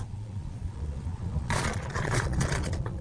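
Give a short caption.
Mostly quiet.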